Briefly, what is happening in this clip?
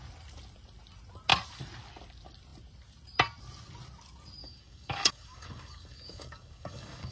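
Chopped pork and onions in a creamy dressing being tossed in a large metal bowl with a wooden spatula and spoon: wet stirring.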